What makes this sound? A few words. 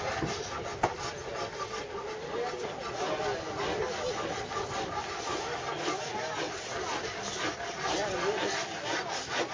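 wood scraping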